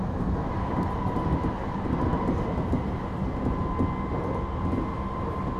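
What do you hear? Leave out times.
Odakyu Series 1000 electric train running at speed, heard from inside motor car DeHa 1445 with its Mitsubishi SiC-MOSFET VVVF drive: a steady rumble with scattered knocks from the wheels on the rails.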